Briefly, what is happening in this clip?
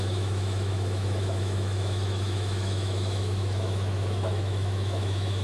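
Borewell drilling rig running without a break: a deep, steady engine-and-compressor drone with a constant rushing hiss over it.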